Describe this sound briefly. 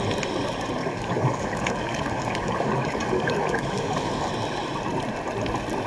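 Underwater sound through a GoPro's dive housing: a steady watery rush.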